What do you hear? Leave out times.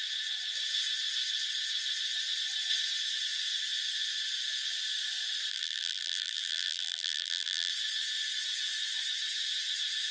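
Steady, high-pitched insect chorus, a continuous unbroken drone.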